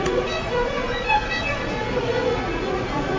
sitting down to the terrace of the tapas cafe, a violinist is playing irish folk tune near the place, I give a light to someone, having a brandy
Nerja, Málaga, Spain, December 2007